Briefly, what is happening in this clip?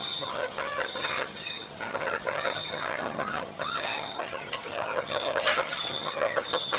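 Flock of pearl-grey Italian (Leghorn-type) chickens clucking softly and irregularly as they settle to roost on a perch.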